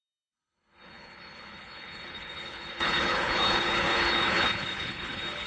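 Jet engines of a taxiing McDonnell Douglas MD-11 trijet freighter: a steady whine with a thin high tone over a rumble. It fades in about a second in and gets much louder about three seconds in.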